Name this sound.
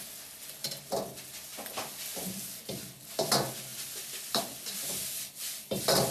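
wok stir-frying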